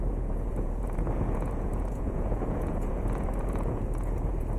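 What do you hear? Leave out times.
Car driving slowly with a steady low rumble of road and engine noise, heard through a camera microphone on a car mount that is buffeted by wind.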